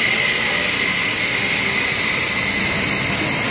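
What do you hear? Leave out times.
Twin jet engines of taxiing F-15SG fighters running steadily.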